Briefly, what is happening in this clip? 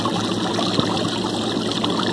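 Water pumped by a 500 GPH bilge pump pouring steadily over a small stone waterfall and splashing into a garden pond.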